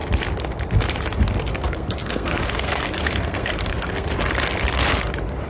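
Packaging crinkling and rustling as it is handled, a dense run of quick irregular crackles.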